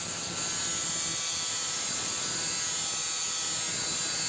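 Angle grinder cutting slots into the steel head of an old engine valve: a steady motor whine over the hiss of the disc on the metal.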